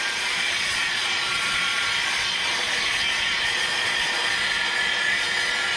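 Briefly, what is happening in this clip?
A few light knocks.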